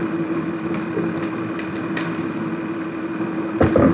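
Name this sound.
room hum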